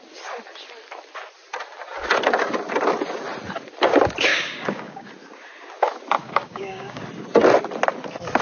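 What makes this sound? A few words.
sled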